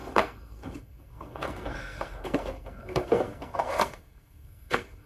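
Thin vacuum-formed plastic component trays being handled: a series of light plastic clicks and knocks with some rustling scraping as a tray is lifted out of a cardboard game box and set down.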